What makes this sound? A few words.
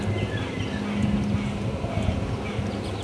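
birds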